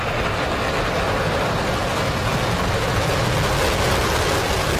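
Falcon 9's nine Merlin 1D first-stage engines at liftoff: a steady, deep rocket rumble that grows slightly louder as the rocket climbs.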